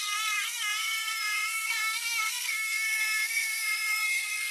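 A roughly 50-year-old electric jigsaw cutting plywood. It is a high, steady motor whine that starts a moment in, and its pitch dips briefly twice as the blade bites into the wood.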